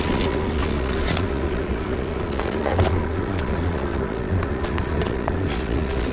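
A steady low hum with a faint held tone, and a few light clicks, the clearest about two and a half seconds in.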